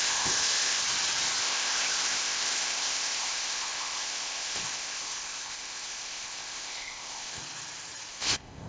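Hot oil tempering of mustard seeds, cumin, curry leaves and green chillies sizzling steadily in a steel pan as cooked dal is poured into it. The sizzle slowly dies down, then cuts off suddenly near the end.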